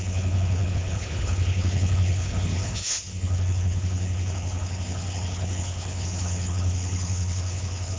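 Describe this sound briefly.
Freight train rolling past at close range: a steady low rumble of wheels on rail that slowly fades as the cars go by.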